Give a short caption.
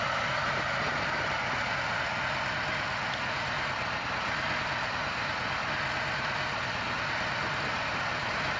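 2018 Harley-Davidson Freewheeler trike's Milwaukee-Eight V-twin being started.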